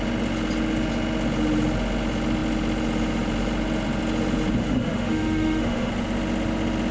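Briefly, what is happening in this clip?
Case CX39B mini excavator's diesel engine running steadily under the boom and arm, heard close up from on the machine, with a few tones coming and going as the arm works.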